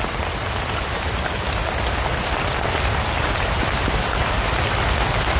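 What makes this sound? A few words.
rain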